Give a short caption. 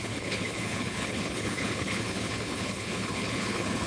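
Flux-cored arc welding: the steady crackling hiss of the arc.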